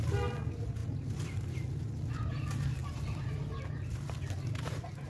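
Dry, gritty sand and charcoal chunks crumbled by hand, the crumbs pattering into a plastic tub, over a steady low rumble. A short animal call sounds in the background about half a second in.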